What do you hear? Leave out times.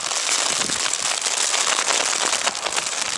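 Wind-driven wet snow pelting down in a snowstorm, a dense crackling patter on the ground and the microphone.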